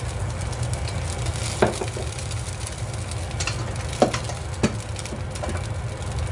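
Oil sizzling in a hot wok just after it is poured in. Three sharp clicks rise above the steady sizzle, at about one and a half seconds in and twice more a little before the end.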